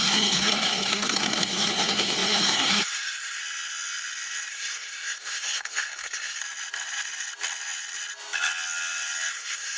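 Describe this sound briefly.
Wood lathe spinning a live oak bowl while a bowl gouge cuts the inside, a steady scraping hiss of wood being cut. The wood is full of dirt and soft spots that cut like mush and keep dulling the gouge.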